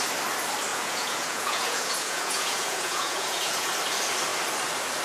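Water running from a faucet spout into a full hot-spring bath, a steady pouring splash with small drips on the water's surface.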